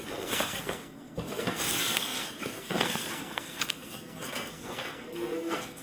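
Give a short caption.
Bubble wrap and kraft paper rustling and crinkling as a packed box is unwrapped by hand, with a few brief voice sounds now and then.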